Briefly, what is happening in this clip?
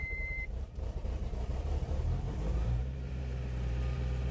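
John Deere 317 skid steer's diesel engine starting cold below freezing after the glow plugs.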